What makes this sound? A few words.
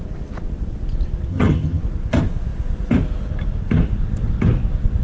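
footsteps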